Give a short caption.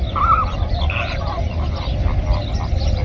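A flock of flamingos calling: many short, overlapping calls in a steady din with no let-up.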